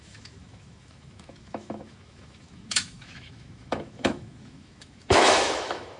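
Light metallic clicks and knocks of a gun being handled, then a single gunshot a little over five seconds in, with a long echoing tail.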